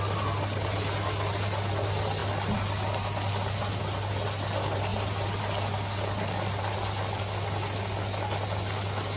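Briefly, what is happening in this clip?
Steady low hum under a constant hiss of background noise, unchanging throughout.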